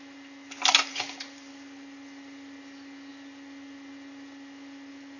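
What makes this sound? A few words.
spoon and pan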